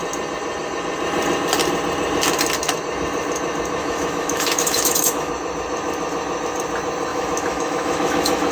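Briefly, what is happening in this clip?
Radio-controlled truck's drive motor whining steadily as it tows a model bulldozer's loose track across concrete, the track links rattling and clicking.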